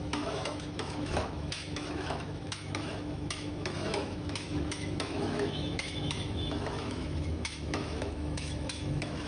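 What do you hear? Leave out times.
Two metal spatulas scraping, chopping and tapping on a stainless-steel ice pan as the freezing ice-cream mixture is mixed and spread.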